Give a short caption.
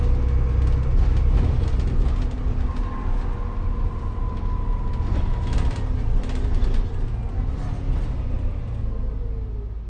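A Dennis Trident Optare Olympus double-decker bus heard from inside while moving: a low engine drone with a steady drivetrain whine and frequent rattles.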